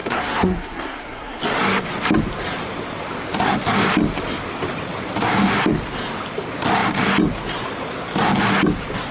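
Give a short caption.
A knife slicing banana stem on a board.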